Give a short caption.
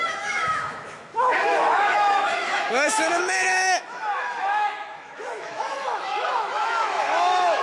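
Spectators and coaches in a gymnasium shouting over one another, many voices yelling at once throughout.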